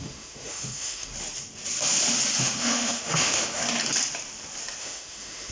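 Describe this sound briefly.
Fingers handling a tiny plastic toy accessory close to the microphone: soft clicks and rustling.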